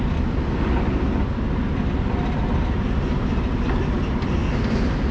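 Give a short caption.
Tractor-trailer pulling an empty flatbed trailer slowly: a steady diesel truck rumble with rattling from the rig, broken by a few short hissing bursts and clicks.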